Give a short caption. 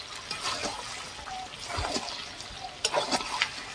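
Metal spatula stirring thick chicken curry with potatoes in a wide metal pan: wet squelching and sloshing of the gravy.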